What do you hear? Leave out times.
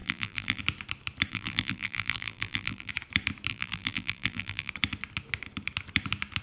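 Leobog K81 mechanical keyboard, modded with lubed switches, being typed on in a steady, fast stream of keystrokes.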